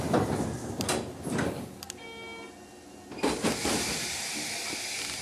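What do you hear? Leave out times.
Pneumatic doors of a Nishitetsu 2000 series train sliding shut.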